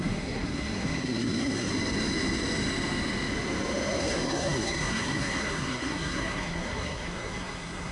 Zürich West, Schweiz - Bahnhof Hardbrücke, Gleis 2
Bahnhof Hardbrücke, Zürich, Gleis 2